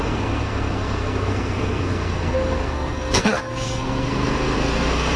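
Yamaha Ténéré 700's parallel-twin engine running at road speed with wind rush over an on-board camera, as the bike slows for a bend. A sharp click about three seconds in, followed by a steadier, rising engine note.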